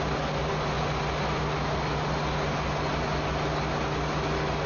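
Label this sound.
diesel railcar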